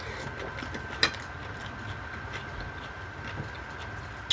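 Close-miked chewing of a mouthful of leafy salad, with small soft crunches. Two sharp clicks stand out, one about one and a half seconds in and one near the end, over a faint steady high-pitched whine.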